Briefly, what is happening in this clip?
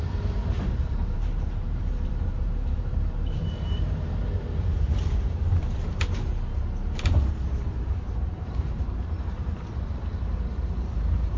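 Inside a Scania OmniCity bus on the move: steady low engine and road rumble with a few rattles and knocks.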